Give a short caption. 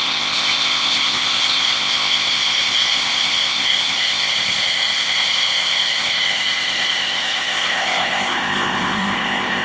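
Kawasaki ZX-10R inline-four engine idling steadily just after starting, on a test run to see whether oil pressure now builds after a new oil filter was fitted.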